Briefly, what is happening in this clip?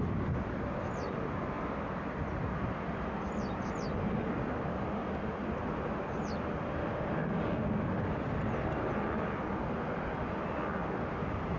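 Airbus A321 airliner's jet engines: a steady roar that swells and eases.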